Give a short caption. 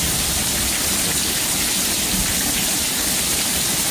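Thunderstorm: heavy rain falling steadily.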